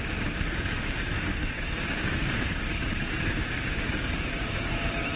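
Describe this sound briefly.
A steady, unbroken engine roar.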